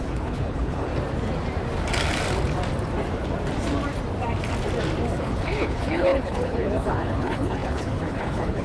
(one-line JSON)
{"title": "neoscenes: The Rocks street fair", "latitude": "-33.86", "longitude": "151.21", "altitude": "22", "timezone": "Australia/NSW"}